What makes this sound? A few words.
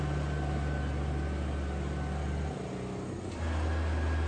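diesel engine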